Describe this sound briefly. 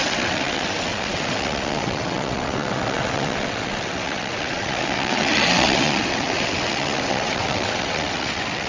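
Mediterranean surf washing over and breaking against a flat rocky shore ledge.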